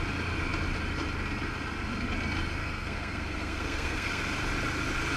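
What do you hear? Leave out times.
2013 Can-Am 1000 XT ATV's V-twin engine running steadily as the quad rides along a trail, with a few brief louder surges.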